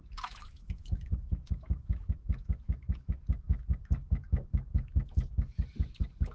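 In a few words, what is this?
water lapping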